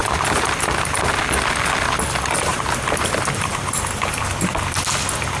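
Hoofbeats of an AQHA/APHA reining gelding loping on soft arena dirt: irregular muffled thuds and scuffs, over a low steady hum.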